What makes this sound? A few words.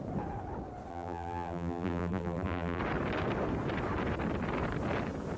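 wind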